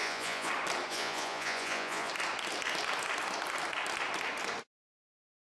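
Audience applauding steadily, the claps blending into one continuous sound that cuts off abruptly about four and a half seconds in.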